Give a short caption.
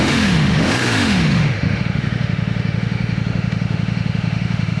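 Ducati Panigale V4's V4 engine idling steadily in neutral.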